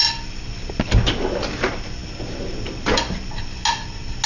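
Clinks of a cap against the neck of a glass bottle as it is worked on by hand, several sharp ringing clicks with a dull knock about a second in. The cap is hard to get back on.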